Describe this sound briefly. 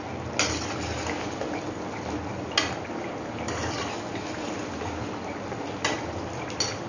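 Mini kachoris deep-frying in hot oil in a steel kadhai, a steady sizzle as they brown toward golden.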